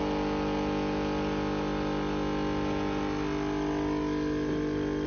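Wonderchef semi-automatic espresso machine's pump running, a steady unchanging hum, as it pushes hot water through the ground coffee in the portafilter during a two-cup brew.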